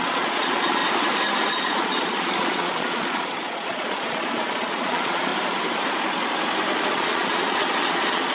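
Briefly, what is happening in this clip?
Heavy equipment engine running steadily under work.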